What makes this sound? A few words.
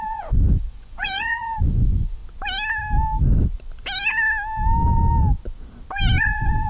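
cat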